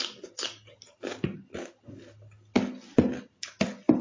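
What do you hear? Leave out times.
Close-up eating sounds of food eaten by hand: wet chewing and lip smacks mixed with soft squishes and clicks of fingers working rice and curry on a steel plate. The sounds come as scattered short clicks.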